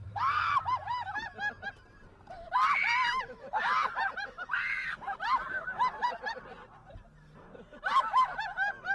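High-pitched human screaming mixed with shrieking laughter, in five or six loud bursts, each broken into quick rapid shrieks.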